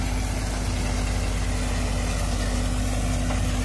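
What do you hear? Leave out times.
Tractor's diesel engine running steadily under load while its rear-mounted mulcher shreds standing pearl millet stalks: a constant engine hum with a broad whirring, shredding noise over it.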